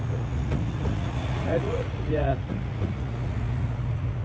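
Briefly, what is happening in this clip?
Heavy diesel engine idling with a steady low drone.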